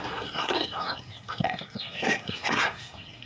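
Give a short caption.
Chickens clucking and calling close by, over water being poured from a plastic jug into a plastic pot, with sharp knocks scattered through.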